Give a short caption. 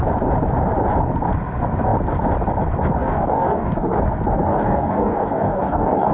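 Heavy wind buffeting on the microphone of a camera on a moving motor scooter, with road and engine noise underneath.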